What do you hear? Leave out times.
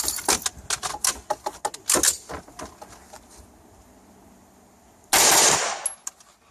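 Rifle shots, about nine loud ones, some fired in quick pairs.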